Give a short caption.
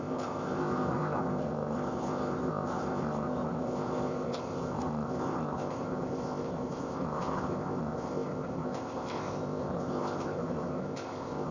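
Sailing boat's motor running steadily at an even pitch, with no change in speed.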